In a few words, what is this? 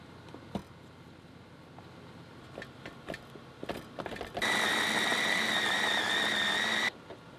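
food chopper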